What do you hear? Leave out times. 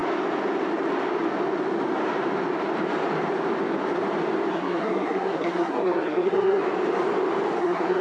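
Interior ride noise of a Baltimore Metro SubwayLink railcar running along the track.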